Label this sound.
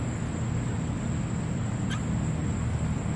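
hum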